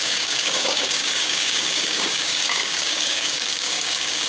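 Oil and butter sizzling steadily in a kadhai over a low flame, with ground spices and red chilli powder frying in it; a few small pops stand out.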